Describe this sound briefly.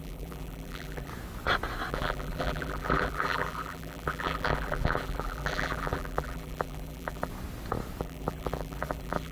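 Cattle grazing close by.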